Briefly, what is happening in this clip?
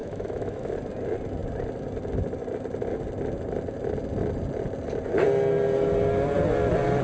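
A pack of 50cc two-stroke minibikes revving at a motocross start gate.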